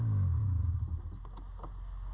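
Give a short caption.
Polaris RMK 700 snowmobile's two-stroke twin running hard, its pitch swinging up and down.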